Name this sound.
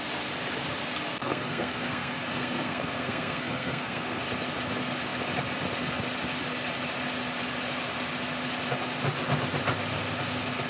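hammer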